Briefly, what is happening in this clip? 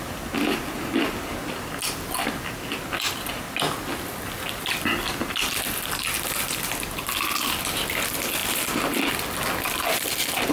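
Close-miked biting and chewing of crispy Korean fried chicken: irregular sharp crunches and crackles of the breaded crust.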